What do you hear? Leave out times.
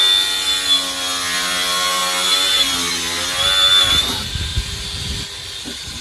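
Cordless angle grinder running and cutting, its motor whine sagging and recovering in pitch as the disc is pressed into the work.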